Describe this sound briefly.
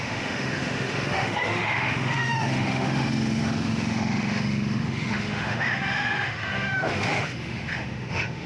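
A rooster crowing, with a low steady hum underneath.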